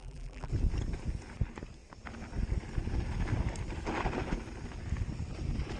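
Mountain bike riding down a rough dirt and gravel trail: tyres rumbling and crunching over stones and bumps, the bike rattling, with wind buffeting the microphone.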